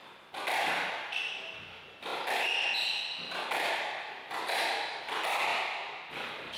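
Squash rally: the ball cracks off the rackets and the court walls about once a second, each hit echoing in the enclosed court, with short high squeaks from the players' shoes on the wooden floor.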